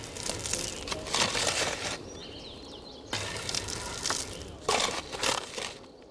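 Footsteps in sandals crunching over loose stones and gravel, several slow steps.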